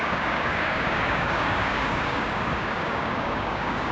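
Steady, even rushing noise of outdoor traffic, with no clear engine note or distinct events.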